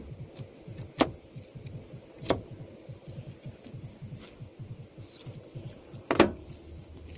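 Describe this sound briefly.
Knife and gloved hand working a bluegill on a plastic cutting board while skinning it.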